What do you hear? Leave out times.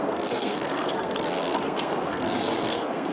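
Fly reel's drag buzzing continuously as a hooked Atlantic salmon pulls line off the spool.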